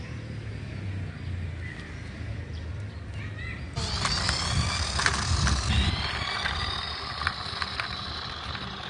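Toy RC cement mixer truck driving, its small electric motor and gears giving a high whine with scattered clicks. It starts abruptly about three and a half seconds in, over a low rumble.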